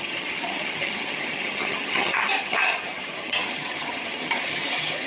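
Marinated meat sizzling steadily on an electric samgyupsal grill plate, with a few sharp metal clicks and taps from the cooking utensils, bunched about two to three seconds in and again near the end.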